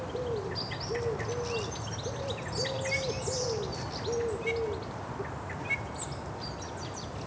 The Drive Westfield Drive Parker Avenue Elgy Road Elmfield Grove Wolsingham Road
Read names carved into headstones
walk to shelter under a yew tree
A grey wagtail bounces off across the graves
blackbirds appear on top of walls and scold each other
England, United Kingdom